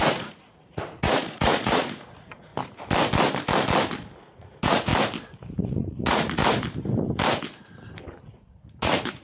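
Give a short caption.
CZ Shadow 2 9mm pistol fired in quick strings of shots, two or more close together.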